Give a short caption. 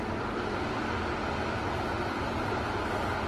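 Inside a DUEWAG B80D light-rail car running between stops.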